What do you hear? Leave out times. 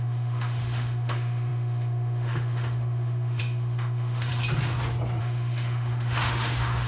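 Steady electrical mains hum from the switchgear, with repeated scraping and rustling as the outer sheathing is pulled off a cable.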